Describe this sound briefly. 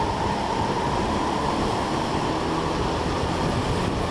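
Racing go-kart running at speed, heard from a camera mounted on the kart: a steady whine over continuous rumble that drifts up and down in pitch as the kart speeds up and slows through the corners.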